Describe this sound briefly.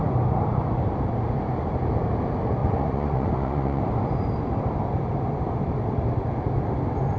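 Motor scooter engine idling while stopped at an intersection, with passing traffic.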